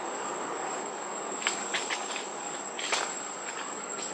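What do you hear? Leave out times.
Insects droning steadily in the trees, with a thin high whine held throughout.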